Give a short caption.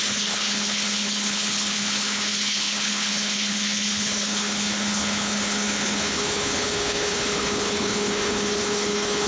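Mattei ERC 1022L 30 hp rotary vane air compressor starting up.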